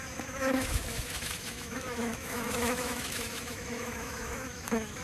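Flies buzzing steadily, with louder swells about half a second in and again near the end.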